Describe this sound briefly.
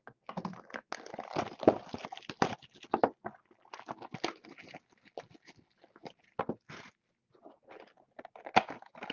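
Plastic shrink wrap being torn and crinkled off sealed trading-card boxes, with card packs rustling and clicking as they are pulled out and stacked.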